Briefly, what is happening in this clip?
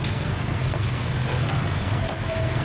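A knife chopping and tapping through roast duck on a thick round chopping block.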